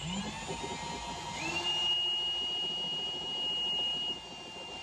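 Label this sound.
drill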